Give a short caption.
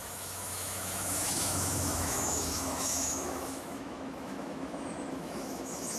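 Amtrak passenger train passing at speed.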